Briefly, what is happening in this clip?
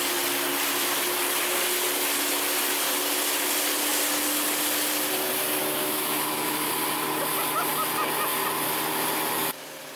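Mercury FourStroke EFI outboard running the boat at speed, a steady engine drone under loud rushing water and wind.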